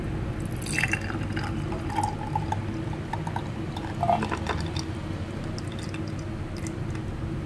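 A thin stream of warm cinnamon-and-clove infusion trickling from a pot through a plastic strainer into a glass bowl, with a few small clinks.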